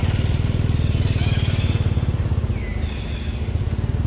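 A small motor engine running with a fast, even low putter, loudest in the first two seconds and then easing off, with a few faint high chirps above it.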